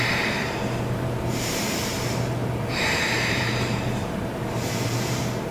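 A woman breathing audibly while holding a yoga pose: airy in-and-out breaths about every one and a half seconds, over a faint steady low hum.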